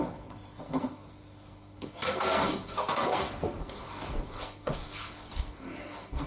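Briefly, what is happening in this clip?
Rubber washing-machine door seal being worked by hand onto the lip of the drum opening: irregular rubbing and flapping of the rubber with light knocks against the machine.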